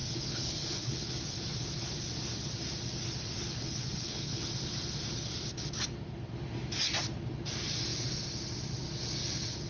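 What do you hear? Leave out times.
Airbrush spraying paint onto a T-shirt.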